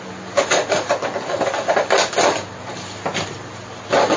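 Clear plastic blister tray and cardboard box of an action figure being handled: irregular crinkling and crackling, a run of it in the first half and another short spell near the end.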